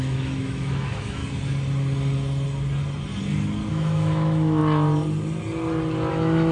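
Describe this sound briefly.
Propeller airplane's piston engine droning overhead during an airshow.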